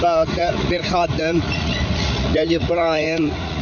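A man's voice talking, over a steady low rumble of background noise.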